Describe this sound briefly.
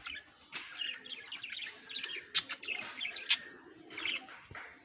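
Budgerigars chirping and chattering in a continuous busy warble.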